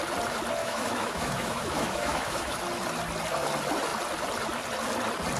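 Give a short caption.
Water gushing steadily from a fountain spout and splashing, an even, unbroken rush.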